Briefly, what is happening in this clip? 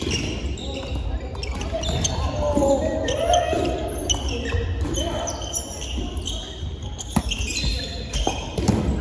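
Dodgeball being played on a wooden gym floor: the ball thuds as it is thrown, caught and bounces, while players call out to each other, all echoing in a large hall.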